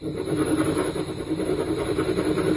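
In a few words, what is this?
pencil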